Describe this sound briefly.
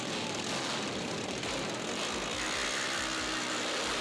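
Race motorcycle's small horizontal-cylinder engine of the 57 mm piston, stock-stroke class revving loudly and repeatedly at the drag-strip start line, its pitch rising and falling as the throttle is blipped.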